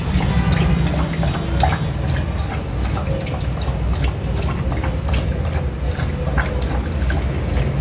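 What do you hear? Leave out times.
Black Labrador retriever lapping and eating from a metal bowl.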